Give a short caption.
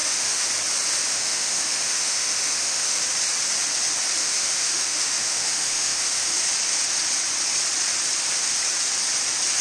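A waterfall's falling water rushing, a steady, unchanging hiss.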